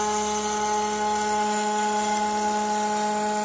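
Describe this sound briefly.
A 4 kW water-cooled CNC router spindle running at a steady whine while a V-bit engraves a wooden sign, with the hiss of the cutting under it.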